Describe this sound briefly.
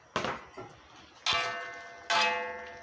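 Spatula striking and scraping a metal wok while stir-frying pork skin and mustard greens, each strike ringing briefly.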